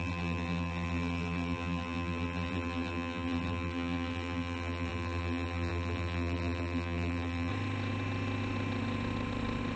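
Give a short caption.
Motor and rotor of an RC copter heard through its own onboard camera: a loud, steady drone with a constant whine.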